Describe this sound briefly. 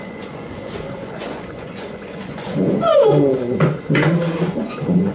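Puppy whimpering.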